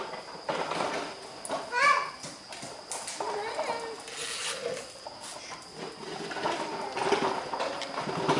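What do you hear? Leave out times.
Hand work with a screwdriver on a small Tecumseh engine's carburetor: scattered clicks and knocks of metal tools, with two long stretches of loud rustling noise. A steady high insect drone runs underneath.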